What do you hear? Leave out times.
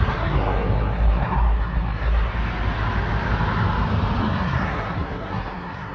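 A passing vehicle.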